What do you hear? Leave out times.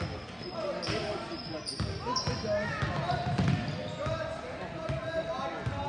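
Youth basketball game in a gym hall: a basketball bouncing on the hardwood floor amid the echoing chatter and shouts of spectators and players.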